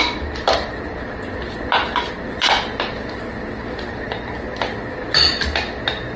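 A spoon knocking and scraping against the inside of a glass food-chopper bowl to empty it into a glass bowl: a dozen or more irregular sharp clinks and taps, the loudest a little past halfway.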